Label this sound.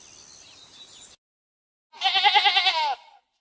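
animal calls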